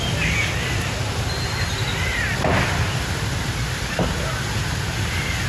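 Birds calling now and then over a steady low rumble, with a sharp knock just under two and a half seconds in and a smaller one about a second and a half later.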